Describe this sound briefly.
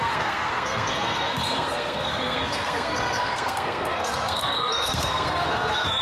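Indoor volleyball gym din: many overlapping voices of players and spectators echo in a large hall. Sneakers give brief high squeaks on the hardwood floor, and balls are struck and bounce with frequent knocks.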